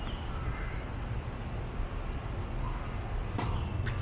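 A tennis serve: the racket strikes the ball once with a single sharp pock near the end, over a steady low background rumble.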